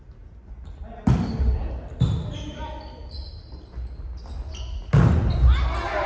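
Volleyball hits ringing through a large gym hall: a sharp strike about a second in, another just after two seconds, and the loudest near the end. Players' voices call out in between.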